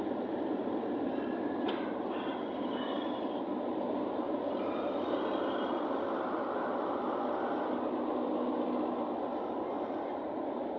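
Steady rushing road and wind noise from a moving vehicle.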